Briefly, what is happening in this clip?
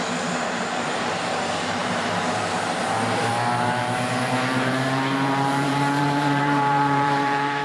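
Short 360's twin Pratt & Whitney Canada PT6A turboprop engines and propellers running at taxi power, a steady engine tone over a broad rush.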